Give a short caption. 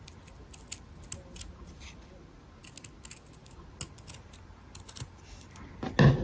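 Scissors snipping white craft felt: a string of faint, irregular short snips.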